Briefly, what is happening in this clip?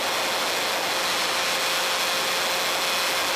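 Radio-controlled model airplane in flight, heard from its onboard camera: a steady electric motor and propeller whine over heavy wind rush, holding an even pitch throughout.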